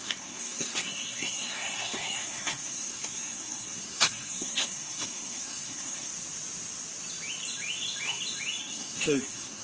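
Steady high-pitched chorus of crickets, faint, with a few short chirping calls about a second in and again near the end, and an occasional faint knock.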